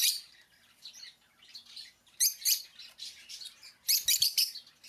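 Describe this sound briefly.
Rosy-faced lovebirds calling.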